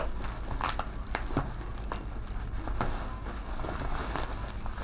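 Clear plastic packaging crinkling and crackling as it is handled and pulled open by hand, in irregular sharp crackles that are densest in the first second and a half.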